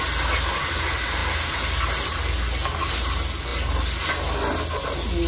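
Flour-and-butter gravy sizzling in a cast-iron skillet while a wooden spatula stirs it as it thickens, with a few light clicks of the spatula against the pan.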